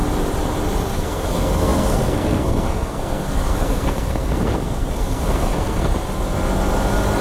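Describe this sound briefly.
Bajaj Pulsar RS200's single-cylinder engine running under way, with steady wind rush on the microphone.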